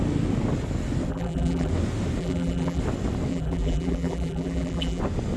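Wind buffeting the microphone of a moving motorcycle, over the steady run of its engine. Two short high chirps come through about three and a half and four and a half seconds in.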